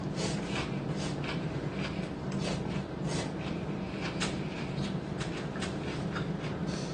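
A person eating rice vermicelli noodle soup: a series of short, irregular slurps and chewing noises as noodles are drawn into the mouth, over a steady low hum.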